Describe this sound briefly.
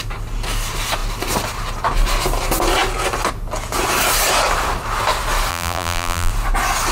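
Large sheet of poster paper rustling and crackling as it is handled, curled and rolled, with scattered small crinkles throughout.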